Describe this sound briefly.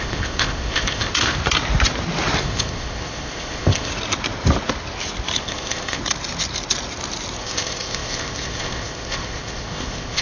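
Handling sounds from a small folding metal twig stove being set up and loaded: irregular clinks and clatters of its metal panels, with scraping, rustling and light knocks of sticks and tinder between quiet gaps.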